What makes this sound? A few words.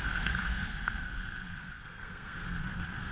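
wind noise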